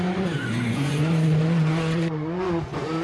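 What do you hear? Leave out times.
R5 rally cars, a Hyundai i20 R5 and a Ford Fiesta R5 among them, driven flat out on a gravel stage. Their turbocharged four-cylinder engines rev up and drop back again and again through gear changes and lifts, with gravel spraying from the tyres. Several passes are joined by abrupt cuts.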